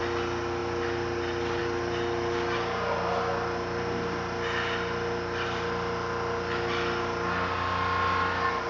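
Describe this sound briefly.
Hydraulic power unit running the student-built hydraulic crane: a steady pump whine and hum whose tones shift a few times as the crane is worked.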